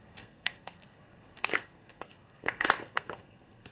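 Plastic crinkling from a sachet of mica pigment powder being handled, in short bursts about two seconds in and again around three seconds, with a few light ticks between.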